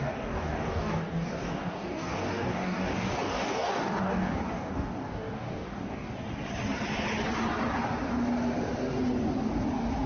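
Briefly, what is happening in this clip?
Street traffic.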